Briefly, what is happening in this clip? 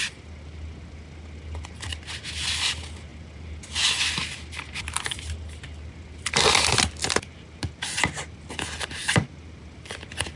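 Paper handling: sheets of a memo pad being flipped and a stack of printed paper cards being shuffled and fanned, giving short rustling, crinkling and snapping bursts with quiet pauses between.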